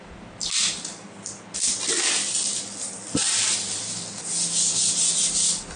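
Plastic shrink wrap being cut and peeled off a cardboard tripod box: crinkling and rustling, with a sharp crackle about half a second in and a short click near the middle.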